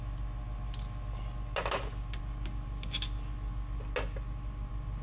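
Hand tools clinking while the nut on the shift cable bracket is worked loose: a few short sharp clicks, the loudest pair about one and a half seconds in, a smaller cluster about two and a half seconds in and a last one about three and a half seconds in.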